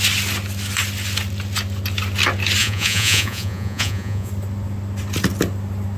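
Paper rustling and light taps and clicks as leftover glass powder is shaken off a sheet of paper and put away, with one sharp click about half a second in. A steady low electrical hum runs underneath.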